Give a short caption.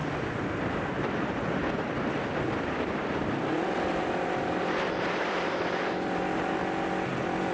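Motorcycle riding at road speed: a steady rush of wind on the microphone.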